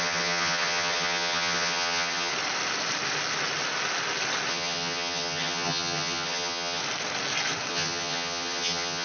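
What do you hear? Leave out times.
Food frying in a pan.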